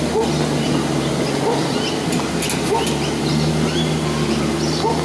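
Birds calling: a short rising note repeated about every second and a half, with fainter high chirps in between.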